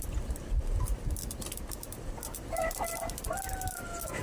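A rooster crows once in the second half, a few short notes leading into a longer held note that drops at the end. Scattered faint sharp ticks run underneath.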